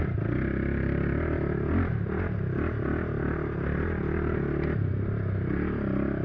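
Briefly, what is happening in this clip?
Honda 450EX quad's single-cylinder four-stroke engine running under throttle at riding speed on a dirt trail, with frequent knocks and rattles from the machine going over bumps.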